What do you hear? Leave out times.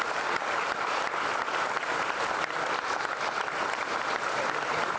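Applause from a crowd, many hands clapping steadily.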